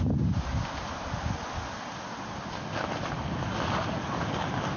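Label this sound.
footsteps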